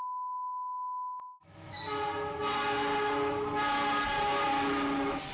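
A steady test-pattern beep that cuts off about one and a half seconds in, then a diesel locomotive's horn sounding loud chords that change pitch several times over the noise of the passing train.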